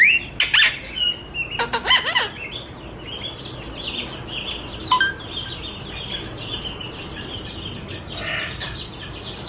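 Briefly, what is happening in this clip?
Pet parrot calling: loud, sweeping high whistles and squawks come in clusters, with softer chattering chirps in between.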